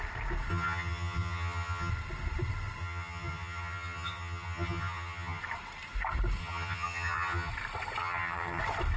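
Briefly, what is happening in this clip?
Kayak paddling: paddle blades dipping and splashing in the water with irregular low thumps against the hull, heard from a microphone on the kayak itself.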